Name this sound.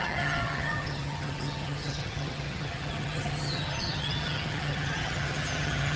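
rooster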